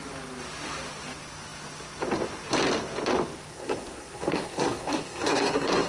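Wet paint being smeared across a smooth, glossy surface with a flat spreading tool: a run of about seven short scraping strokes, starting about two seconds in and stopping about six seconds in.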